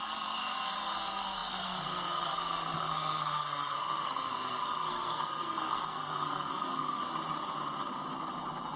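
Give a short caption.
The boat's electric drive motor runs free, unhooked from its drive shaft, with a steady whine that slowly falls in pitch. It is being run on its own to find a grinding that the owner suspects comes from a bad bottom bearing.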